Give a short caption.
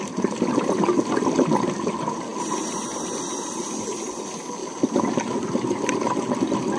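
Scuba regulator exhaust bubbles heard underwater.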